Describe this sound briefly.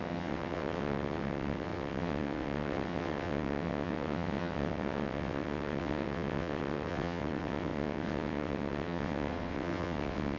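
A steady, unchanging machine hum: a low drone with a few evenly spaced pitches under an even hiss.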